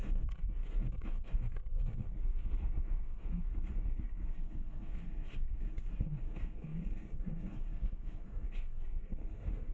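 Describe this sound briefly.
Inside a moving single-deck bus: steady low road rumble and frequent fittings rattling while the bus runs. Later, a whine from the drive falls steadily in pitch as the bus slows, and the overall noise drops.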